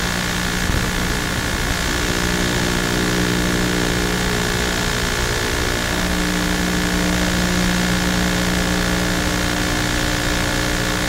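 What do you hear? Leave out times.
Steady electrical hum and hiss with a faint buzz, with no sound from the scene itself.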